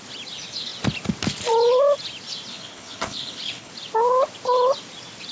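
A hen clucking: one drawn-out cluck about one and a half seconds in, then two short clucks near the end, over faint high chirping. A few soft knocks come just before the first cluck.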